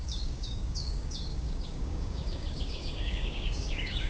Pyrimont, France - Living forest
Living sound of the forest, with a lot of blackbirds talking between them, a few planes and a few sounds from the nearby village. The forest in this place is an inextricable coppice !